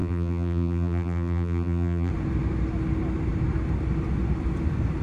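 Airliner cabin noise while taxiing: a steady low rumble from the jet engines at taxi power and the rolling wheels, with a constant hum over it.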